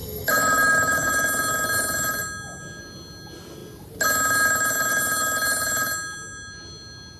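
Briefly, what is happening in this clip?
A telephone ringing.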